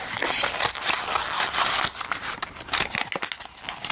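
Hands opening a toy car's blister pack: the stiff clear plastic blister and cardboard backing crackle and click irregularly as they are bent and pulled apart, with a quicker run of clicks about three seconds in.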